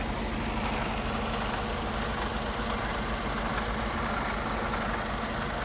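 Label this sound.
truck engine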